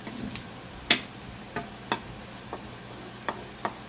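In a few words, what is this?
spatula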